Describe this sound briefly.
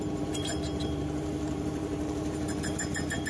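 Small metal lathe running with its cutting tool turning the inside of a motorcycle brake drum: a steady motor hum.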